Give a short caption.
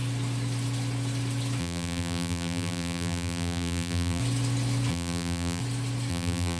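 Steady low hum of a reef aquarium's water pump running, with a faint wash of circulating water.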